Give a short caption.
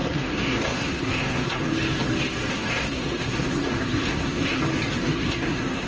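A spatula stirring and scraping eggplant and fish in adobo sauce in a wok, over a steady sizzle.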